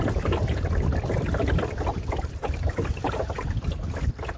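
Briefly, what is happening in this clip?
Water lapping and splashing irregularly against the wooden hull of a small sailing boat under way, with wind rumbling on the microphone.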